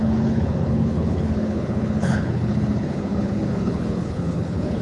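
Scania R520 timber truck's V8 diesel engine running steadily with a low, even hum as the loaded truck drives slowly. A brief faint rustle or click about two seconds in.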